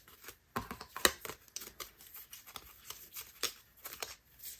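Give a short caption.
A stack of photocards being flipped and shuffled through by hand: irregular soft clicks and rustles as the cards knock and slide against each other.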